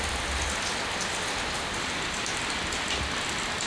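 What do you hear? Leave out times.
Steady rain, an even hiss with scattered louder drops.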